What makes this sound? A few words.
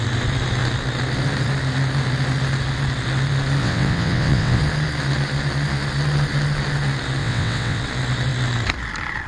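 drone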